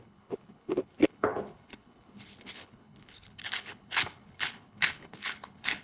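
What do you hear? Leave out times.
Pepper mill grinding black pepper over a pan.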